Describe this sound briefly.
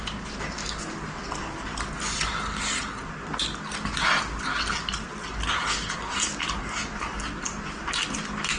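Close-miked eating of a fried chicken samosa: chewing with many irregular crunches and mouth clicks.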